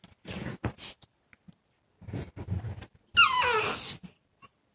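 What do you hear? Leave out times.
Small Yorkie-type male dog whining.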